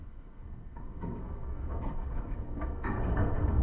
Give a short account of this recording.
Abandoned farm complex from soviet "kolchoz" times. Some fence gates recorded with a pair of contact mics and geophone